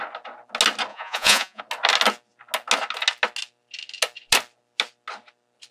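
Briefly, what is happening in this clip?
Small magnetic metal balls clicking and clattering as they snap together and are pulled into a chain. Irregular sharp clicks come throughout, with several short rattling runs.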